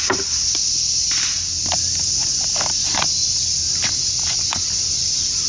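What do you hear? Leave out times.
Tokyo Marui M9A1 electric airsoft pistol firing semi-automatic.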